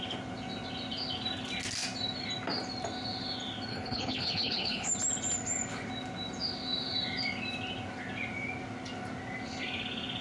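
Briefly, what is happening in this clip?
Songbirds chirping and trilling, several overlapping calls and short repeated trills, over a steady low hum.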